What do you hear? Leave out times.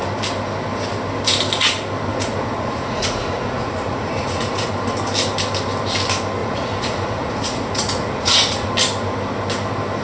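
Dry onion skin crackling and scraping as an onion is peeled with a small knife: a few short, sharp scrapes.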